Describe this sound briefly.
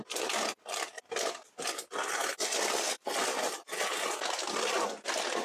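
Snack packaging being handled and set into a plastic storage drawer: crinkling wrappers and plastic cups tapping against the drawer and each other, in quick irregular bursts.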